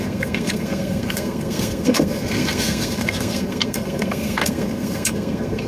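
Steady hum of a car idling, heard from inside the cabin, with a few small clicks and rustles from handling takeout food while eating. The sharpest click comes a little past four seconds in.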